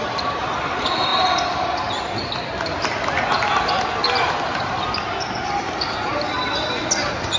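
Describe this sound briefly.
Basketball game sounds on a hardwood court: the ball bouncing and dribbling, short high sneaker squeaks, and a continuous murmur of players' and spectators' voices, all echoing in a large gym.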